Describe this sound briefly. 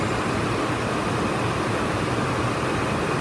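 A hall full of SD8100 water jet looms weaving at about 700 rpm: a loud, steady, dense machine noise with no let-up, the rapid beat of the many looms merging together.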